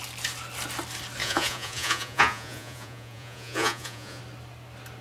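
Carving knife and fork clicking and scraping against a metal baking sheet as a smoked ham is sliced, in a string of small clicks with the loudest about two and a half seconds in and one more near four seconds. A low steady hum runs underneath.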